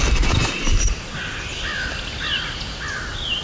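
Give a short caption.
Many songbirds singing together in a dawn chorus: overlapping short chirps and quick whistled notes, with a few low thumps.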